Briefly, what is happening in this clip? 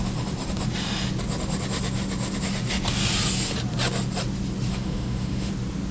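A Faber-Castell Polychromos coloured pencil scratching across sketchbook paper in many quick, short hatching strokes.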